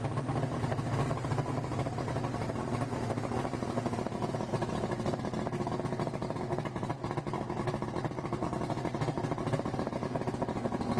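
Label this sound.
outboard motor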